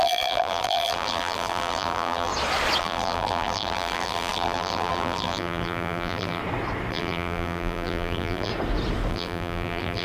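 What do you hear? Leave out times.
A quiet steady hiss.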